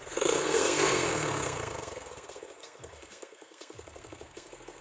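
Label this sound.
motorcycle engine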